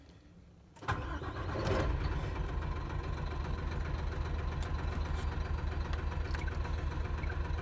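Hino Profia truck's diesel engine starting about a second in, building for about a second as it catches, then settling into a steady idle.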